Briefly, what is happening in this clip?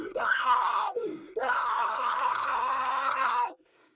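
A child screaming very loudly.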